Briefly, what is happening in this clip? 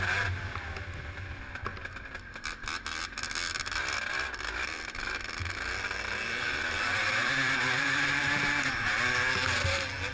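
A vintage motocross bike's engine revving hard and easing off over and over as it is ridden across a rough field, its pitch rising and falling with each burst of throttle.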